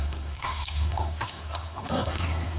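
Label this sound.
laptop parts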